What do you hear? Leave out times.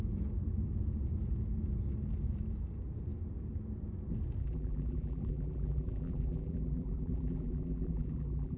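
Car driving along a road.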